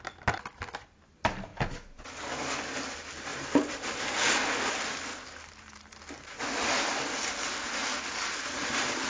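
A few sharp taps and clicks, then packaging crinkling and rustling as it is handled, in two long stretches with a short lull about two-thirds of the way through.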